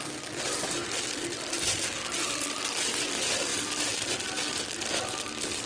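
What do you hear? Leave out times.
Continuous soft crackling and crinkling from thick liquid-soap paste cooking in a crock pot as it is worked with a plastic spoon.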